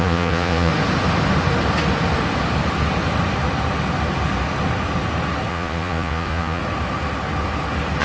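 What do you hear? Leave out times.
JR Freight EH500 electric locomotive standing still, its onboard electrical equipment giving a steady hum and whine.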